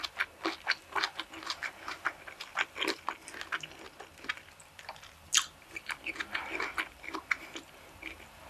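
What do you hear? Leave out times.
Close-miked chewing of a mouthful of fried rice, with steady wet smacks and sticky clicks of the mouth and tongue.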